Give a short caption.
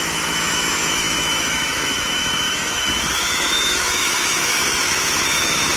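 Electric hand mixer running, its beaters whirring through thick cookie batter in a stainless steel bowl.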